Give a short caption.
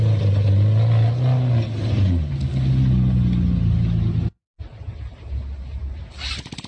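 Pickup truck engine revving hard, its pitch rising and falling as it spins through mud.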